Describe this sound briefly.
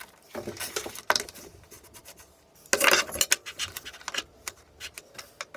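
Irregular clinks, clicks and scrapes of metal parts being handled and positioned on the CNC machine's bed: the probe button mount, its cable and a steel ruler.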